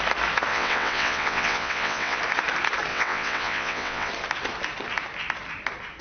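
Audience applauding, a dense clapping that thins out and dies away over the last two seconds, ending in a few single claps.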